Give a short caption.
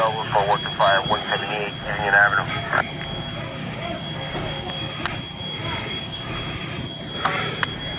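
Fire apparatus engines running steadily, with a constant high-pitched whine throughout.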